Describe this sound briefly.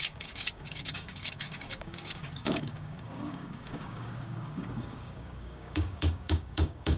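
Light, sharp tapping on an alternator stator core as a thin stick is worked into its slots during rewinding.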